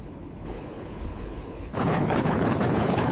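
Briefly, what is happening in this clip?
Passenger train running at speed, heard from an open window or door with wind buffeting the phone microphone.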